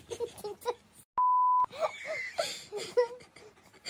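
Censor bleep: a single steady pure tone lasting about half a second, one and a half seconds in, dubbed over a swear word.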